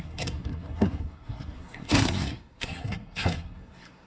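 Cordless impact wrench with a 16 mm socket hammering on the nut of a snowmobile's brake rotor shaft to break it loose. It goes in three or four bursts of rapid rattling, the last one short, near the end.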